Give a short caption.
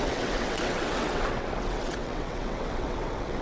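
Shallow ocean surf washing and breaking around the wader's legs, a steady rushing wash with wind buffeting the microphone.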